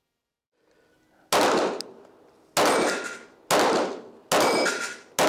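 Five pistol shots from an Arex Delta Gen 2 9 mm pistol, fired at a steady pace of about one a second, starting about one and a half seconds in. Struck steel plate targets ring after the shots.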